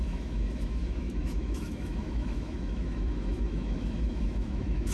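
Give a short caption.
A train rolling past with a steady low rumble.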